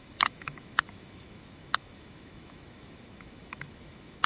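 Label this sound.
clicks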